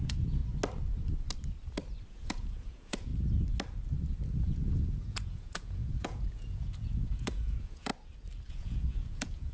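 Hammer striking food on a wooden chopping block: sharp, evenly paced knocks about twice a second, some fifteen in all, with a short pause about halfway through.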